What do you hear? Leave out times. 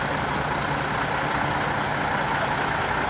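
Diesel engine of a Western Star prime mover running as the truck drives slowly toward the listener, growing gradually louder.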